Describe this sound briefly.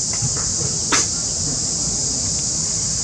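Steady high-pitched buzzing of an insect chorus, unbroken throughout.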